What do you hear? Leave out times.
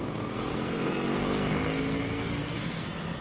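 A stream of motor scooters riding past one after another, their engines swelling and fading with each pass and gliding in pitch as they go by.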